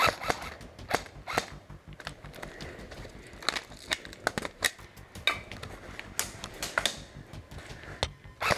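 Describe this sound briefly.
Airsoft electric rifle (APS ASR-110) firing.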